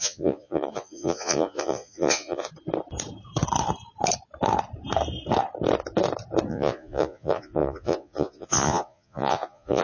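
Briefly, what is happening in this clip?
Dry white clay sticks bitten and crunched close to the microphone: rapid, sharp crunches and chewing.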